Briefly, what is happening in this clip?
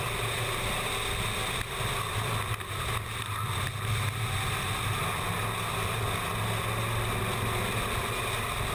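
Stock car's engine heard from inside the car at racing speed around an oval, loud and steady with slight swells now and then, mixed with wind and road noise.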